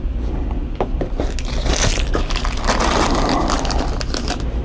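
Thin plastic packaging bags crinkling as they are handled, starting about one and a half seconds in, with a few light clicks before.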